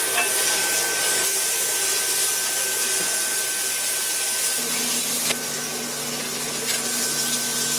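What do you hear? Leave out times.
Sliced onions and shrimp sizzling in hot oil in a frying pan, a steady hiss with a few light clicks of utensils.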